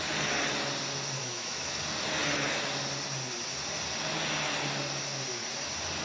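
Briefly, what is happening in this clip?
Vax Commercial VCU-03C upright vacuum cleaner running while pushed back and forth over carpet.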